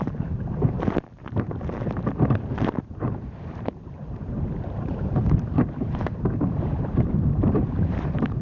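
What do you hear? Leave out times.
Waves slapping and splashing against the hull of a sit-on-top fishing kayak in rough, wind-driven chop, with wind buffeting the microphone. Many sharp splashes and spray hits over a steady rush of water and wind.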